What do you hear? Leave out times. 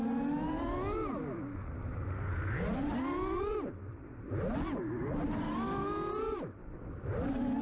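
FPV drone's brushless motors whining, the pitch sweeping up and falling back again and again with the throttle.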